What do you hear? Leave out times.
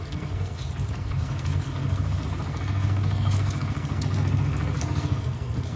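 Rainwater pouring off a roof terrace and splashing steadily, with light rain dripping and pattering in many small drops.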